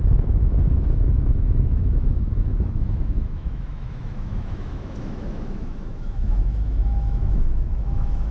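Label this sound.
car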